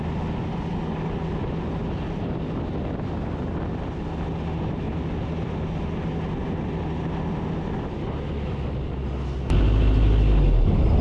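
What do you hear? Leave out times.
Boat engine running steadily at low revs with a low hum.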